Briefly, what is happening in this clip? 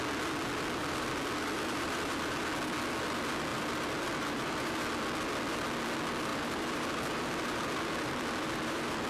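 Waverunner (personal watercraft) engine running steadily, close to a camera mounted on the craft, over a constant rush of water and wind noise.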